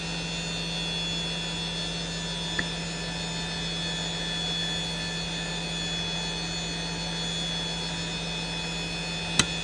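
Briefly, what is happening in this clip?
Hitachi DK32CJ-36MC 10,000 rpm SCSI hard drive spinning steadily, a low hum under a high-pitched whine, with the bearing noise of a well-worn but healthy drive. Three short head-seek clicks break in.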